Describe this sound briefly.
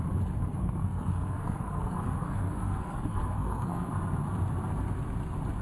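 Car driving on an asphalt road, heard from inside the cabin: steady engine and tyre noise, mostly a low rumble.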